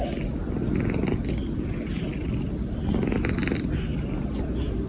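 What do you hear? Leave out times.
Calico cat purring, a low rumble that swells and eases.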